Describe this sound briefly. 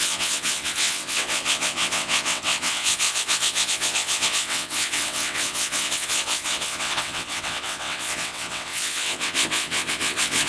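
Medium-grit sanding sponge scrubbed by hand in rapid back-and-forth strokes over the painted Honda ATC200 fender, a steady scratchy rasp as the old red paint is sanded off.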